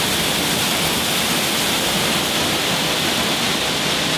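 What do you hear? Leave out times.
Stream water heard with the camera dipped below the surface: choppy, uneven gurgling and churning.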